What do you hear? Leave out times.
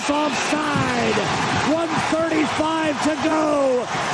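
Radio play-by-play commentary: a man calling the game excitedly at a raised pitch, without pause, over a steady wash of arena crowd noise.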